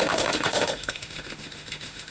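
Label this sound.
grass applicator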